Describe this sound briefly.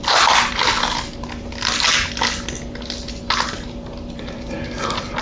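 Foil wrappers of small Pokémon Trick or Trade booster packs being torn open and crinkled, in several short, irregular bursts.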